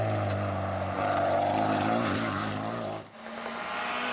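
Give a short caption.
Rally cars at full throttle on a tarmac stage, engines revving high and dropping in pitch at each gear change, in a run of short clips that cut from one car to the next.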